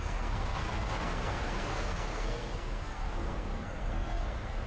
listening to the sea from the remains of abandoned military fortification